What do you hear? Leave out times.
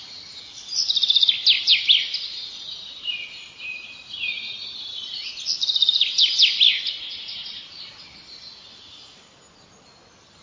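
Birdsong.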